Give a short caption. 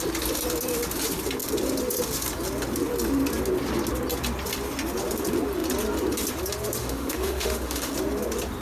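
A flock of domestic pigeons cooing continuously, many overlapping coos repeating on top of one another.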